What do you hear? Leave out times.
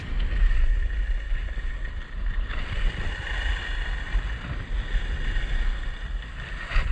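Wind buffeting an action camera's microphone while skiing downhill, a low rumble that swells and fades, over the hiss of skis sliding on packed snow.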